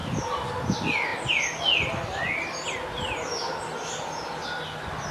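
Blue-and-white swallow twittering: a quick run of short, mostly falling chirps, densest in the first half, with thinner high notes scattered around them.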